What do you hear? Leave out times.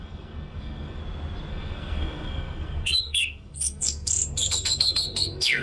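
Orange-headed thrush singing loudly.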